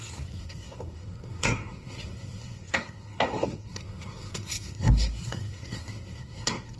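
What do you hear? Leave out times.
Irregular clicks and knocks of hand handling around a snowmobile engine's oil injection pump as it is bled.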